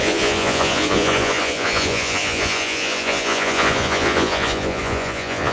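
Mountain bike tyres rolling over a loose, rocky gravel track: a steady dense crackle of stones crunching under the knobby tyres, with the bike rattling over the bumps.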